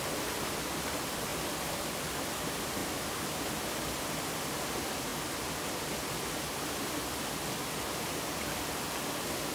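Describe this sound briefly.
Mountain valley stream, its water rushing in a steady, unbroken hiss with no changes.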